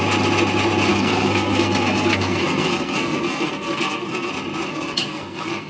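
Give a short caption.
Homemade wooden bandsaw running with a steady motor hum.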